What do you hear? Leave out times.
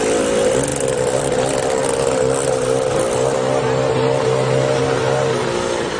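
Small motorcycle engine running at a steady, slightly wavering pitch over a continuous hiss.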